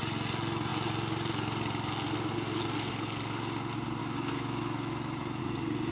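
Walk-behind brush cutter's Chinese-made 7 hp four-stroke Asahi petrol engine running steadily at working speed, driving its belt-driven cutting blade.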